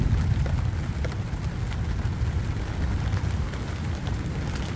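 Distant thunder rumbling low, loudest at the start and slowly fading, during a rain shower.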